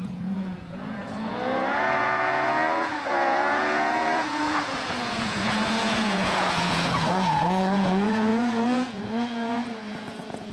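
Ford Escort RS1600 rally car's engine revving hard at speed, its pitch climbing through the gears twice in quick succession. It dips briefly around the middle as the driver lifts, then pulls again, and the sound cuts off suddenly just before the end.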